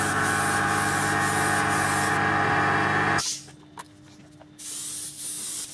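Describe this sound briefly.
Airbrush spraying weathering paint onto a model coach roof in hissing bursts.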